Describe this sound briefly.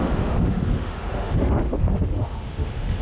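Wind noise on the camera microphone, a gusty low rumble, over city street sound with road traffic.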